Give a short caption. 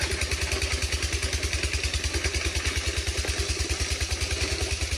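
Engine of a stone-grinding machine running steadily, a fast even low thrum.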